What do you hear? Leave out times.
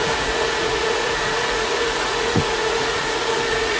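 Steady whir of running fans with a constant hum, with a couple of soft knocks from a cardboard box being opened and handled.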